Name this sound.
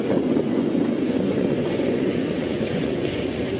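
passenger train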